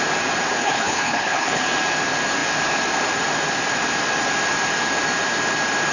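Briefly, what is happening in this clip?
A Hanshin commuter electric train running through the station at speed.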